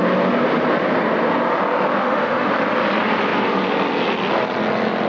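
A pack of pure stock dirt-track race cars running hard together, their engines blending into one loud, steady drone.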